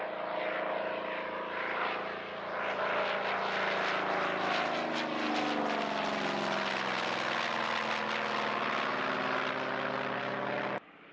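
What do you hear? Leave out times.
Piston-engined propeller aircraft flying past, the engine drone swelling and the pitch shifting as each one passes.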